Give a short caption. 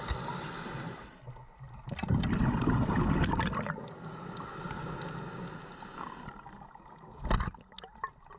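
Scuba regulator breathing heard underwater: a hissing inhale.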